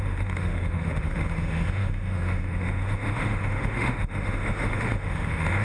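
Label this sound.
ATV engine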